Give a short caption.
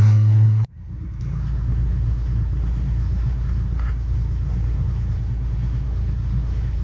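Honda Civic Si's 2.4-litre K24 four-cylinder, fitted with a catless downpipe and a Yonaka 3-inch exhaust, heard from inside the cabin under way.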